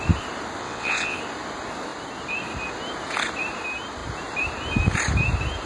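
Chorus of small frogs calling from the spring swamp: many short, rising peeps overlapping, steady throughout. Low rumbling on the microphone at the start and again near the end.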